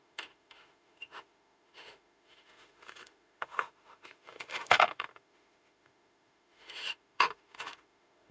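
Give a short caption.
Plastic model-kit runner (sprue) being handled and set down on a desk and cutting mat.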